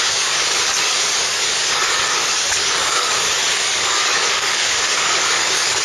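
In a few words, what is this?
footsteps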